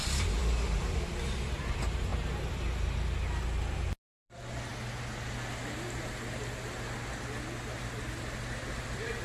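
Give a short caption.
Steady rush of a fast-flowing, flood-swollen river.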